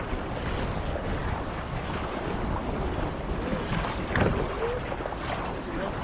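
Wind buffeting the microphone over choppy sea water sloshing and splashing around a kayak, with a louder splash about two-thirds of the way through.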